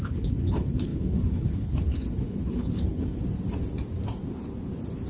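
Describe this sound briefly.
A person biting and chewing crunchy cooked lion's mane mushroom, with scattered small crunches, over a steady low rumble.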